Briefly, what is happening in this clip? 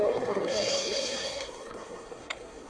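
Scuba diver breathing through a regulator underwater.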